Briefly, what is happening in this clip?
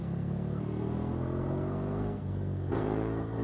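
KTM 1290 Super Duke R's 1301 cc V-twin through its stock exhaust, revving up and shifting up again and again, with a short break in the engine note at each gear change.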